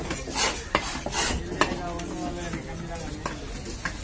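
A large knife chopping a big fish into steaks on a wooden stump block: sharp chops, the loudest in the first two seconds and fainter ones near the end, with swishing cuts between them.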